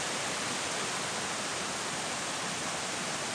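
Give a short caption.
Shallow stream rushing over rock slabs and small cascades below a waterfall: a steady, even rush of water.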